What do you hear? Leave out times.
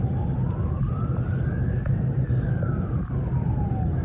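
A distant siren wailing.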